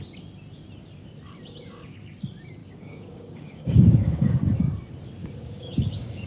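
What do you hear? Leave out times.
Outdoor lakeside ambience: wind rumbling on the microphone in gusts, with birds chirping faintly.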